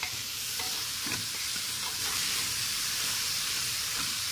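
Chopped vegetables and tomato frying in oil and spices in a pressure cooker, a steady sizzle. A metal ladle scrapes and knocks against the pot a few times as they are stirred.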